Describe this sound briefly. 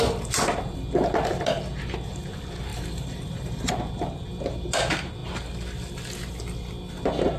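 Paper lids of cup noodles being peeled and rustled, with scattered light knocks as the cups and a metal ramen pot are handled, over a faint low steady hum.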